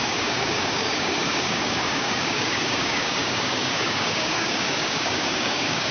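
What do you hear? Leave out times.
Steady rush of water cascading over rocks.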